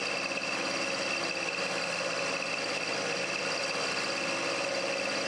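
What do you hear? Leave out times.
Benchtop milling machine running.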